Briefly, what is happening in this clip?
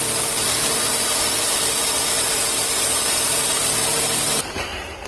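Multirotor drone's motors and propellers whirring steadily, a loud even hiss with a fixed hum.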